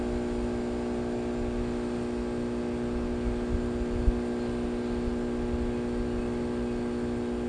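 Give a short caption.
Steady mechanical hum, a low pitched drone that holds without change.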